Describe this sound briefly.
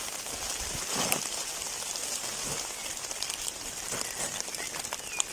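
Light drizzle pattering on wet forest leaf litter, with footsteps rustling through the fallen leaves.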